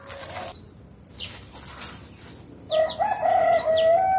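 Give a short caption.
Light handling rustles and crackles.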